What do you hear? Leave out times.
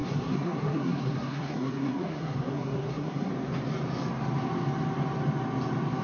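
Countertop air fryer running, its fan giving a steady hum while it cooks sausages, with a few light clicks and knocks over it.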